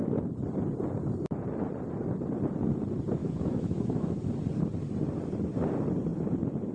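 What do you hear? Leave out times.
Wind buffeting the microphone over the steady wash of breaking surf, a loud, continuous low rumble with no pauses.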